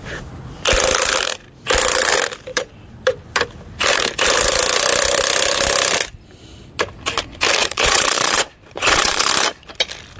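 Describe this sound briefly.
Cordless impact wrench hammering on the threaded rods of a coil-spring compressor, compressing a strut's coil spring.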